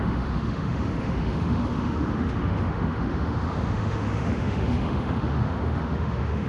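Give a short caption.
Road traffic: cars driving past one after another across the crossing, the tyre and engine noise swelling and fading as each goes by.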